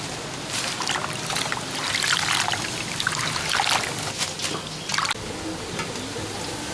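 Hands swishing and rubbing leafy greens in a metal basin of water, splashing and sloshing in irregular bursts, quieter near the end.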